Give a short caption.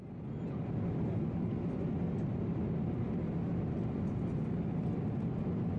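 Steady low rush of airliner cabin noise inside a Boeing 777-300ER, the engines and airflow heard through the cabin.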